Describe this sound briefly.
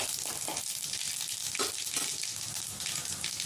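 Mustard seeds, cumin and dals sizzling and crackling in hot oil in a metal kadai, the tempering stage of a South Indian stir-fry.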